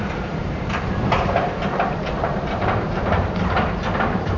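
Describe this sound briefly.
Water rushing and splashing in a rapids-ride channel.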